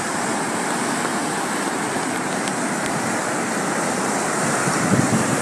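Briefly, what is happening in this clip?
Ocean surf breaking and washing up a sandy beach.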